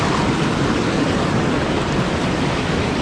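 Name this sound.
river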